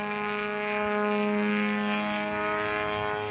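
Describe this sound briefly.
A ZDZ 180 twin-cylinder two-stroke gas engine on canister mufflers, powering a large RC aerobatic plane, runs at high throttle in a steady drone overhead. Its pitch sags slightly.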